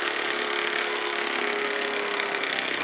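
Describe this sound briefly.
Wilesco D18 toy steam engine starting abruptly and running fast: a steady, rapid hiss and clatter of exhaust steam and moving parts, with a tone that rises a little as it gets up to speed.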